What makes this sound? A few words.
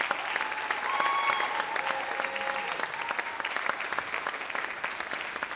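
applause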